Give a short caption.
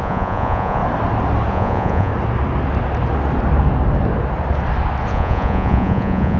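Wind buffeting the action camera's microphone: a steady low rumble that swells and eases with the gusts.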